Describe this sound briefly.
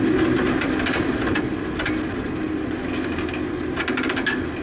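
Race truck engine running at a fairly steady pitch, with scattered clicks and rattles over it.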